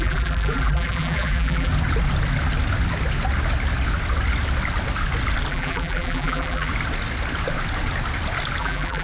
Pakruojis, Lithuania, at the old watermill
waterflow at the old watermill and a plane above